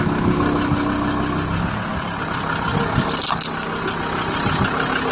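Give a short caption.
Car engine idling as the car creeps forward, its tyre rolling over and crushing small objects. Scattered sharp cracks and several low thumps sound over the engine's steady hum.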